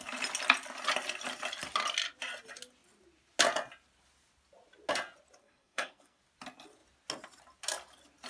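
Lumps of charcoal clattering as they are tipped into a charcoal stove, then single pieces clinking as they are knocked into place by hand, about once a second.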